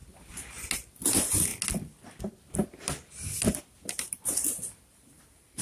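Irregular rustling and crinkling, broken by a series of short, sharp clicks, as things are handled.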